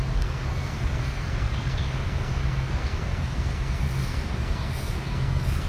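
Steady road traffic noise: a continuous low rumble with an even hum from the vehicles on the street.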